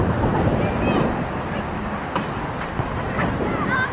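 Wind buffeting the microphone, a steady rushing noise, with a short sharp knock about three seconds in.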